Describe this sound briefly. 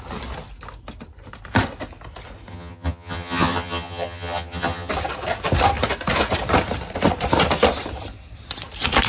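Cardboard toy box being handled and opened: irregular rustling, scraping and clicking of the card.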